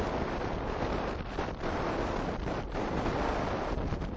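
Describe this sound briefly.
Strong wind blowing across the camera's microphone, a loud, steady noise with no other distinct sound over it.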